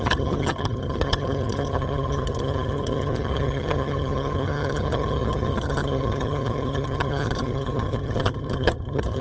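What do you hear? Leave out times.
Steady traffic noise from cars on a multi-lane road, under a heavy low rumble of wind on an action camera's microphone as it moves along.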